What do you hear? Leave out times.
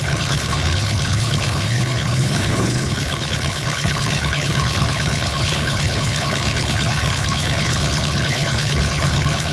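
Demolition derby pickup truck engines running loudly at a steady idle.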